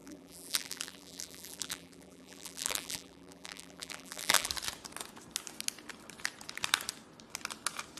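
Clear plastic sleeve crinkling as hands open it and pull out the sticker sheets inside. Sharp irregular crackles run throughout, with the loudest burst about four and a half seconds in.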